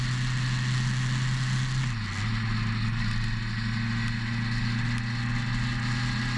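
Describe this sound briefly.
Motorcycle engine running under load as the bike rides along the road, its note dropping sharply at three gear changes.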